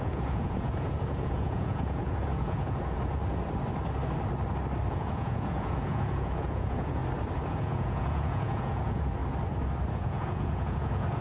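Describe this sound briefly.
Khlong Saen Saep canal express boat's diesel engine running steadily under way, a loud, unbroken low drone heard from on board.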